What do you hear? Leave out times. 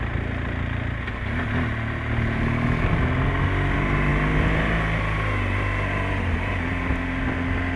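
Motorcycle engine running at road speed, its note rising and falling several times with throttle and gear changes.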